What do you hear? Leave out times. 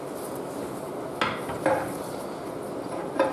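Wrench on the bolt of a crankshaft straightener clinking against the metal as the bolt is tightened to press a lawnmower's bent crankshaft straight.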